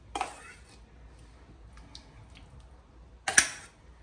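Kitchen utensil knocking against a dish: a few faint clicks, then one sharp clink about three and a half seconds in.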